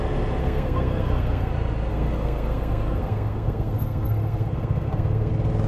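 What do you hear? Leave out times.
Honda CRF300's single-cylinder engine running under way at town speed, mixed with a heavy rush of riding wind. Its note rises and falls as the rider works the throttle and shifts.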